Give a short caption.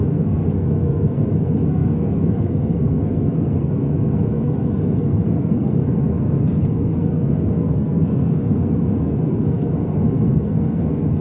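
Steady cabin noise inside an Airbus A319-100 on approach: a low, even rush of airflow and engines heard through the fuselage, with a faint steady hum.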